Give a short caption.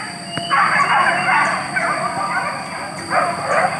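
A pack of hunting dogs barking and yelping over one another in quick, irregular calls, baying on the chase of a wild boar through the brush.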